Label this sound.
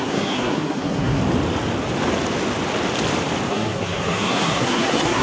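sea waves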